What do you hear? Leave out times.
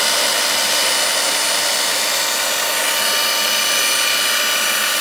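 Electric pipe belt sander running steadily, its abrasive belt wrapped around a 5-inch titanium exhaust tube to polish it.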